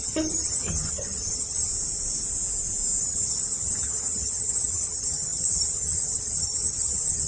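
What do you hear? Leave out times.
Steady high-pitched insect chorus, a continuous night trilling that does not change.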